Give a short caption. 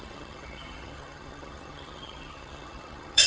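Glass teapot parts clinking.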